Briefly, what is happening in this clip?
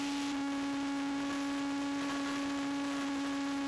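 T-28 RC model plane's motor and propeller, heard from a camera mounted on the plane. After some shorter mixed sounds.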